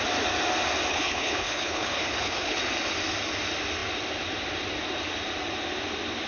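Airbus A330-900 airliner's Rolls-Royce Trent 7000 jet engines running steadily as it rolls along a soaked runway, a continuous even jet noise that fades out near the end.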